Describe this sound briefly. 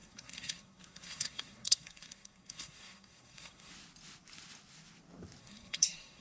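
Small metal objects clinking and rattling as they are handled.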